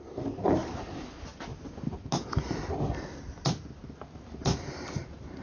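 Wetted Masonite hardboard backdrop being bent by hand around a curve: rubbing and scraping, then three sharp pops about a second apart. The popping is the foam behind the board being compressed, as the modeller understands it.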